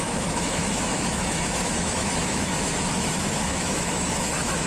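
Freight train of open-top wagons rolling past at speed: a loud, steady rumble of steel wheels on the rails.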